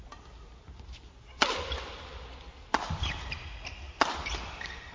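Badminton rackets striking a shuttlecock during a doubles rally: three sharp hits about a second and a quarter apart. Brief shoe squeaks on the court follow the hits.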